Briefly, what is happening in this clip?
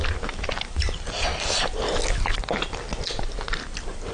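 Close-miked chewing and biting of cow skin, mackerel and fufu in okra-ogbono soup, eaten by hand, with many irregular sharp crunchy clicks and mouth sounds.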